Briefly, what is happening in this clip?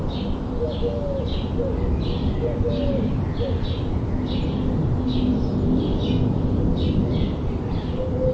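Colored pencil shading on paper.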